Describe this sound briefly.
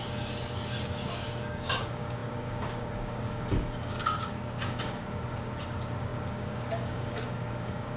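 Kitchen utensils clinking and clattering against metal pots and glass canning jars, in scattered knocks.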